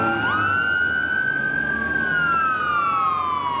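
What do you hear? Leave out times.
Emergency-vehicle sirens, the arriving ambulance's among them.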